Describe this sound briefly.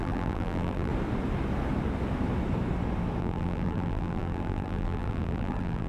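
KTM 390 Duke's single-cylinder engine running without its exhaust muffler while riding at road speed, the note rising and falling with the throttle and gears, over steady wind noise.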